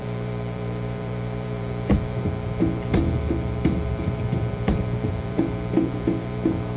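Steady electrical mains hum in the recording. From about one and a half seconds in come a dozen irregular clicks and knocks, and a backing track starts right at the end.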